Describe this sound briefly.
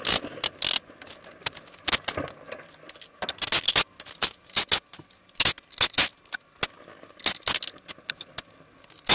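Scattered knocks, clicks and scrapes of wooden crate boards being pulled off and handled as a shipping crate is taken apart.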